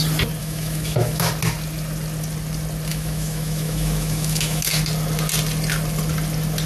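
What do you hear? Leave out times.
Potato, onion and tomato mixture sizzling gently in a frying pan over a low gas flame, with sharp taps in small clusters at intervals as eggs are cracked against the pan and dropped in. A steady low hum runs underneath.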